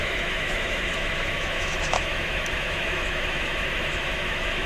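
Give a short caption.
Steady road and engine rumble heard inside a moving vehicle's cabin.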